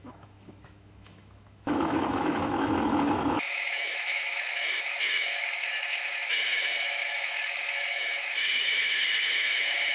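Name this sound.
lathe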